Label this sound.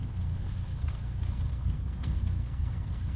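aircraft engine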